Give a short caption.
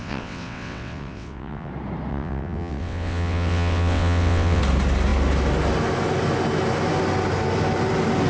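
Diesel engines of an asphalt paving train, a Vögele material feeder and paver with trucks alongside, running steadily under load.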